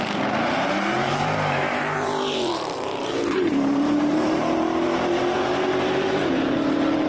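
Supercharged Callaway Corvette and Scat Pack V8s launching at wide-open throttle in a drag race. Engine pitch rises and falls as the cars pass close, then a steady, slowly climbing engine note as they pull away, with two sharp drops in pitch at upshifts.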